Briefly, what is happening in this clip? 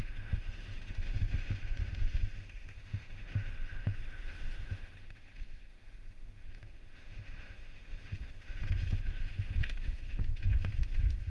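Specialized Stumpjumper mountain bike riding fast down a dirt trail: tyre noise on dirt and gravel with a steady low wind rumble on the helmet microphone, and frequent knocks and rattles from the bike over bumps.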